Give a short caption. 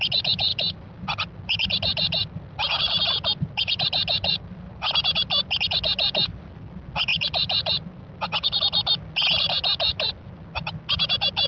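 Japanese tit nestlings calling from inside the nest box.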